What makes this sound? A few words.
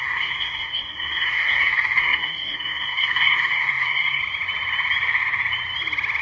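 tree frog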